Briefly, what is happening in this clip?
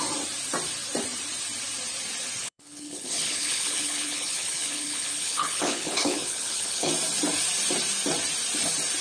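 Chopped onions and green chillies sizzling in oil in a metal kadai, with a metal ladle scraping and clicking against the pan in runs as they are stirred.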